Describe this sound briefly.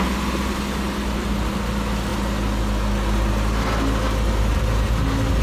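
Jeep Wrangler Rubicon's engine running low and steady as it crawls slowly up a rock ledge.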